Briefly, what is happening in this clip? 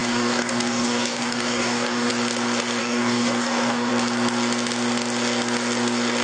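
Shielded metal arc (stick) welding arc burning steadily: a continuous crackling sizzle over a steady hum.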